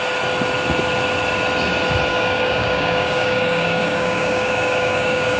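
Steady whir of a switched-on inverter welding machine standing idle, its cooling fan running as an even hiss under a constant hum.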